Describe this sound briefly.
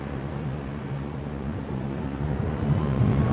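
Boeing 777-200ER's two turbofan engines at takeoff thrust during the takeoff roll.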